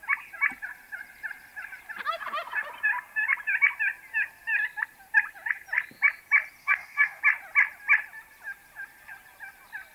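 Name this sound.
wild turkey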